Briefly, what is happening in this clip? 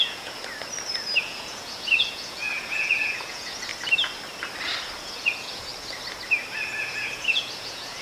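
Forest bird ambience: many short, high bird chirps scattered throughout over a steady high hiss.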